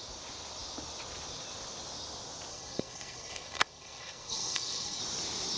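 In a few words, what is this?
insects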